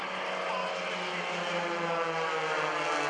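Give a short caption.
Piston engines and propellers of two aerobatic planes, a CAP 580 and an Extra 300, flying past in close formation; the engine note drops steadily in pitch as they go by.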